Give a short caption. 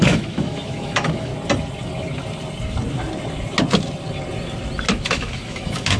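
Scattered knocks and clicks of a landing net and gear being handled on a boat.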